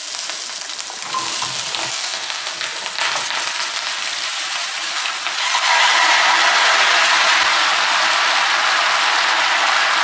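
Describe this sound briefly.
Shishito peppers frying in perilla oil in a wok, sizzling while a wooden spatula stirs them and clicks and scrapes against the pan.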